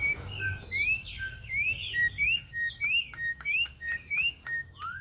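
Corrupião (campo troupial) singing: a fast run of clear whistled notes, mostly short rising whistles repeated about three times a second, ending with a lower arched whistle.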